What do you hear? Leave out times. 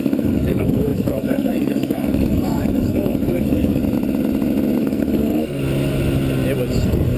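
2012 KTM 250 XCW two-stroke enduro bike's engine running under way at a steady pace.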